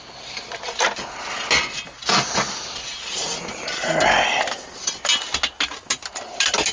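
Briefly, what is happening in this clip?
Cordless drill/driver run in short bursts to drive out screws.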